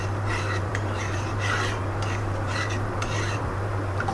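Steel spoon scraping and clinking against the inside of an aluminium pot as a thin sauce is stirred, in short strokes about two a second, over a steady low hum.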